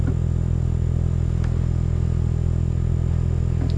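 A steady low hum with a few faint ticks, and no voice.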